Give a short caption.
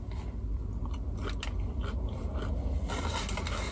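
A person quietly biting and chewing crispy fried hash browns, with faint crunching and small crackles, after reaching into a paper bag.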